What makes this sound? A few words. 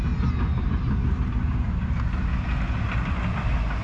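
background noise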